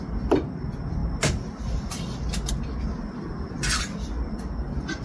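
Eggs being cracked open over a small bowl: a few sharp knocks of eggshell, the loudest about half a second in, with the shells pulled apart and dropped.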